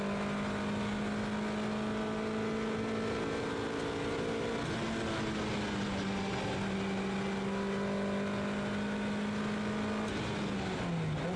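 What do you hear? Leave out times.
Lotus Elise S2's four-cylinder engine heard from inside the cockpit at racing speed.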